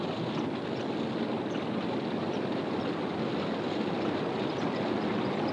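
Steady rush of a flowing river: an even wash of water noise.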